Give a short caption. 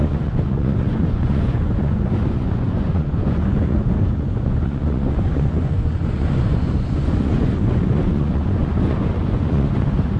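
Steady wind rumble on the microphone of a camera on a moving car, mixed with the car's road noise.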